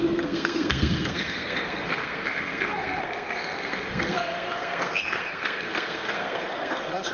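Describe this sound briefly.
Celluloid-type table tennis balls clicking off bats and tables, with hits from several games at once, over background chatter of voices in a large sports hall.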